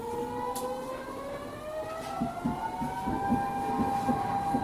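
Kyoto Municipal Subway 50 series train pulling away: its traction motors whine in several tones that rise slowly in pitch as it picks up speed, over a low rumble from the running gear.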